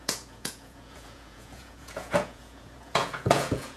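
A wooden strop bat knocking as it is lifted off a plastic kitchen scale and set down on a wooden cutting board: a few sharp scattered clicks, then a quick cluster of knocks near the end as it is laid down.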